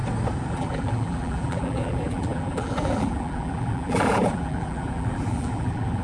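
Denon DCM-500AE five-disc CD changer mechanism at work between discs: a low steady whirr, with one short louder burst of noise about four seconds in.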